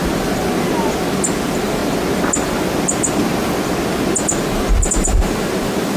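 Steady rushing noise of the Brooks Falls waterfall, with scattered very short, high-pitched ticks and a few low thumps about four and a half seconds in.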